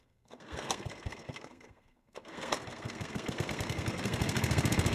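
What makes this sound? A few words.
motor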